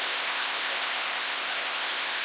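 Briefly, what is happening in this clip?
Waterfall cascading down a steep rock face: a steady, even rush of falling water.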